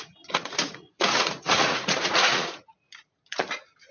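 Fire debris crunching and scraping in two noisy stretches, the second longer, followed by a few sharp clicks near the end.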